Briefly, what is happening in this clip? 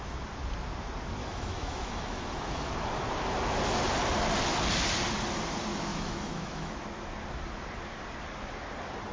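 Continuous road traffic noise from vehicles on the bridge roadway beside the walkway.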